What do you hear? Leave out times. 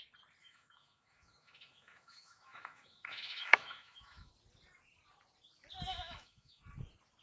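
Scattered short animal calls, birds chirping among them, coming and going in brief bouts.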